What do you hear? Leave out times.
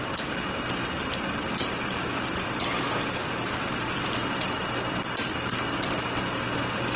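Irregular small metallic clicks and taps of a hook pick working the pins inside a CISA 220/50 padlock under light tension.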